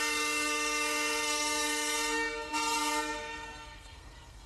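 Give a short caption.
Multi-tone air horn of a WDG-3A diesel locomotive, sounded as the train departs.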